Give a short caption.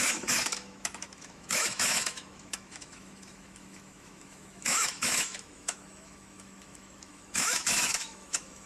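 Impact wrench run in about eight short bursts, each winding up and down, spinning in and tightening the wheel bolts of a Mercedes-Benz wheel being refitted.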